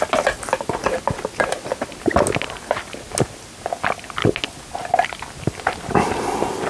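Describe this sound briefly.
Close-miked chewing of soft donuts, with many irregular sharp mouth clicks and smacks.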